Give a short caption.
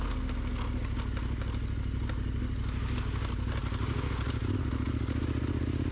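KTM 1290 Super Adventure R's V-twin engine pulling the bike up a dirt track.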